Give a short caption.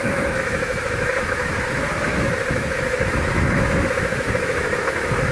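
Suzuki V-Strom motorcycle riding slowly along a dirt road, heard faintly from a helmet camera. A steady engine note runs under irregular low rumbles.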